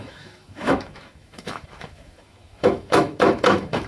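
Knocks and clunks of a car's plastic front panel being wrenched loose by hand: a couple of single knocks, then a quick run of rattling clunks about two and a half seconds in.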